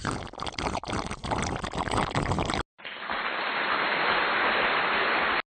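Edited-in noise effects over title cards: about three seconds of dense crackling, then after a short break a steady hiss like static, which cuts off suddenly.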